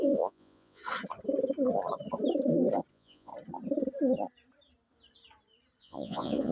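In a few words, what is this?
pigeon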